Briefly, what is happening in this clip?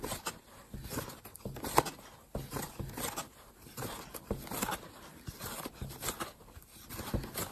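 Irregular rustling and scratching of yarn and a metal crochet hook as hands work single crochet stitches into a crocheted piece, with the fabric handled close by.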